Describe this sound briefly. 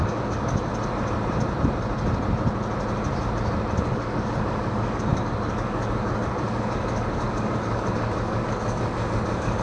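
Paxman VP185 V12 diesel engine of a Class 43 HST power car idling steadily.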